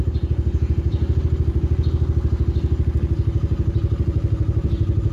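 Engine of a Viar Razor 100SP quad ATV idling steadily, with an even, rapid beat and no revving.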